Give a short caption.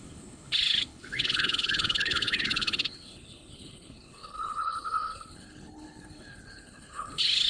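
Small birds chirping.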